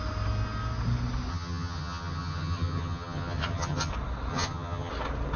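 Vehicle engine idling with a steady low hum, and a few sharp metallic clicks about four seconds in.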